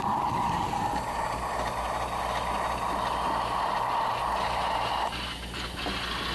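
HO-scale model train running on the layout's track, a steady whirring rumble of its motor and wheels on the rails, being tested over a rail joint where a truck derailed. The whirring stops about five seconds in, with a few clicks, and starts again near the end.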